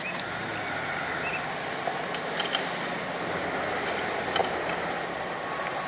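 Steady background noise with a few faint ticks and taps as a paper envelope is pushed into the slot of a post box.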